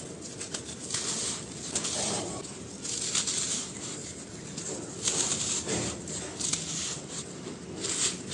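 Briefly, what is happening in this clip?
Dry sand-cement chunks crushed and crumbled by hand, giving gritty crunches and the hiss of powder pouring onto a dusty pile, in repeated surges.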